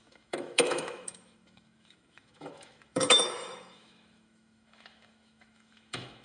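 Metal parts clanking: two loud clinks with a short ringing tail, then a few lighter knocks near the end, over a faint steady hum.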